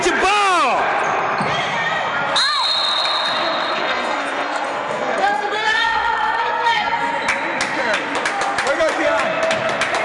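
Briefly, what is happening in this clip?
Indoor basketball game sounds echoing in a gym: a ball bouncing on the hardwood court, sneakers squeaking in short gliding squeals, and players and spectators calling out.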